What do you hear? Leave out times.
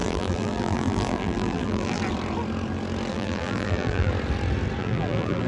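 Engines of bancarera racing boats running at speed on open water, a steady drone.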